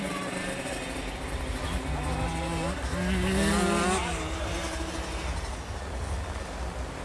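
Simson 60cc single-cylinder two-stroke moped engines revving on a motocross track, their pitch rising and falling as the riders work the throttle. The engines are loudest about three and a half seconds in.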